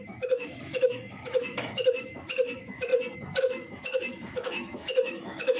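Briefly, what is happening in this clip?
Pakistani-made Ruston-type single-cylinder horizontal diesel engine running steadily at slow speed.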